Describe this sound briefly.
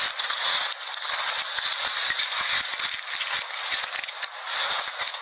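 Loud, harsh crackling static with a steady high-pitched whine running through it, thin and with no bass, as of a degraded analog tape or radio signal.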